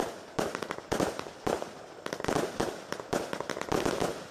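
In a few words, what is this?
firework battery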